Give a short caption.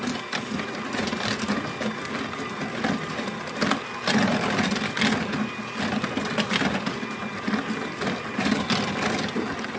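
Electric hand mixer running steadily, its beaters churning a thin batter of melted butter, sugar and vanilla in a bowl.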